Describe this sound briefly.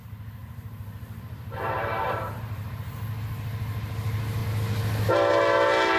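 Florida East Coast diesel freight locomotives approaching with three air-horn blasts for the grade crossing.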